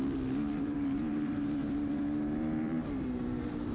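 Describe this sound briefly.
A 2019 Husqvarna FC450's single-cylinder four-stroke engine running hard at race speed through an FMF titanium silencer. The pitch dips and climbs back a few times, but mostly the engine holds steady at high revs.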